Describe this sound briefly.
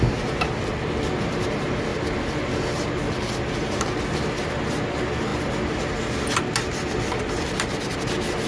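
Paper towel rubbing and wiping over the dirty panel of an EE-8 field telephone, with scattered light clicks and knocks from handling the set.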